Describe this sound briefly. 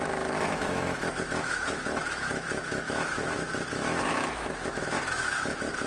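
Arctic Cat 303 single-rotor Wankel engine catching and running, uneven, with brief surges now and then. It is running, but not right, on a carburetor that is not yet dialled in.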